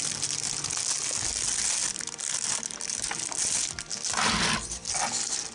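Thin clear plastic bag crinkling and crumpling as it is opened and handled. A few clicks of small plastic toy parts tumbling out of it come about four seconds in.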